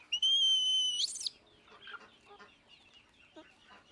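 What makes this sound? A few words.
monkey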